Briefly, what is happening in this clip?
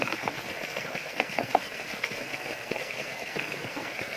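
Water running steadily from a hose pipe into a plastic barrel and splashing over, with a few short knocks along the way.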